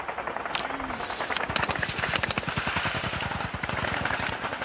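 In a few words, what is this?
gunfire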